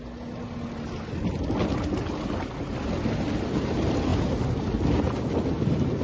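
Mahindra Scorpio-N SUV driving through a shallow rocky river: tyres churning and splashing water over a low engine hum, the splashing growing louder from about one and a half seconds in. Wind buffets the microphone.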